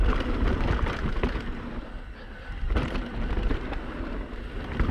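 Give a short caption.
Mountain bike riding fast down a rough dirt trail, heard from a GoPro on the rider. Wind buffets the microphone as a steady rumble, over a constant clatter and rattle of the bike on bumpy ground.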